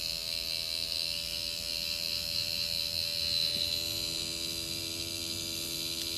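Tattoo machine running with a steady buzzing hum as its needle works ink into skin; its tone shifts slightly near the end.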